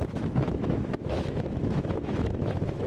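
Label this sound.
wind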